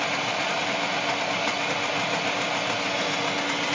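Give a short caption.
Bajaj 1000 W mixer grinder running steadily at full speed, its small steel jar blending coffee, sugar and water into a paste: a loud, even whir over a steady motor hum.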